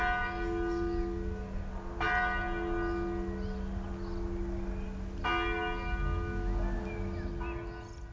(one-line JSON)
{"title": "Trsat, Chathedral, the bell", "date": "2008-05-12 20:00:00", "description": "Bell ringing @ Trsat (Rijeka. HR).", "latitude": "45.33", "longitude": "14.46", "altitude": "132", "timezone": "Europe/Zagreb"}